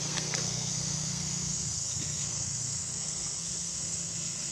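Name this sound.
ambient noise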